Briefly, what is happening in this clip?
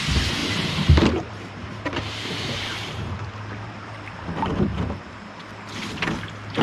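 Splashing and sloshing of a person wading in shallow water over a muddy bottom, with several thumps.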